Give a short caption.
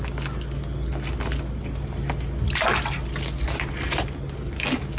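Soft, wet handling sounds of a rabbit being skinned by hand, the hide pulled off the carcass, with a few scattered short squelches and taps over a low steady hum.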